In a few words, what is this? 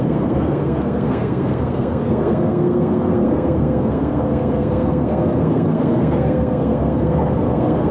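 bus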